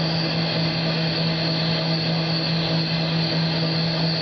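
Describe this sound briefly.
Large engine lathe running steadily under load while turning the outside diameter of a bronze bushing on a mandrel, the cutting tool peeling off a continuous stream of bronze chips. The sound holds an even hum with a steady high whine and does not change.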